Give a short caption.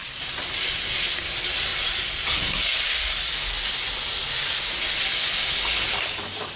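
Garlic, ginger and crayfish sizzling in hot oil in a wok while being stirred. The sizzle is steady.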